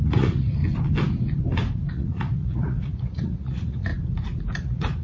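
Close-miked chewing of a mouthful of toasted garlic bread: a run of faint, irregular crisp crunches.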